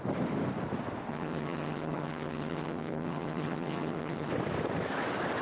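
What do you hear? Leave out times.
Steady wind noise rushing over the microphone, mixed with the road and tyre noise of a car driving at speed.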